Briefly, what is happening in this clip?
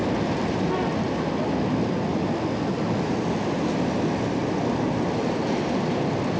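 Steady rumble of moving traffic on a city street, heard through a camcorder's built-in microphone.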